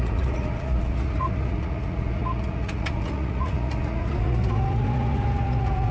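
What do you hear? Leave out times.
John Deere 8400 tractor's six-cylinder diesel engine running steadily under load while pulling a grain drill, heard from inside the cab.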